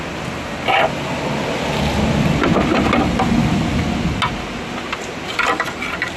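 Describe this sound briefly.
Irregular clicks and knocks of hard plastic parts as a bus A/C blower motor housing is handled and its plastic cover lifted off.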